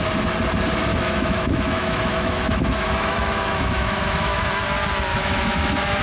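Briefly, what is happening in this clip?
Quadcopter drone's propellers running in flight as it climbs away lifting a baited fishing line.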